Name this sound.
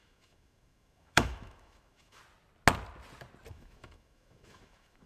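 axe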